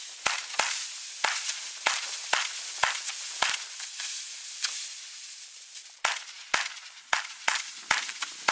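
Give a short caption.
Consumer fireworks, a firework battery firing a rapid run of shots.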